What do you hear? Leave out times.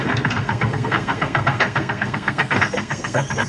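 Railway turntable turning with an engine on it: a dense rattle of clicks and clanks that starts abruptly.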